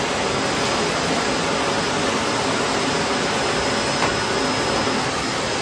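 Bosch BGS21X320 bagless canister vacuum cleaner running steadily at suction, its floor nozzle being pushed over a wooden floor.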